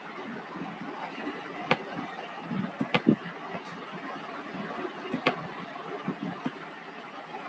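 Computer mouse clicking: about five sharp single clicks, a second or more apart, over a steady background hiss.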